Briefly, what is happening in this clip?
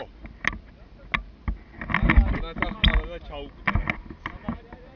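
Rustling and several sharp clicks as a paragliding harness's straps and buckles are handled and fastened, with short bits of low voices.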